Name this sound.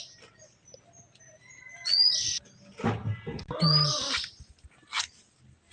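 rooster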